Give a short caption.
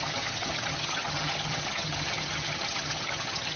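Pot of chicken tinola broth at a rolling boil, a steady bubbling hiss.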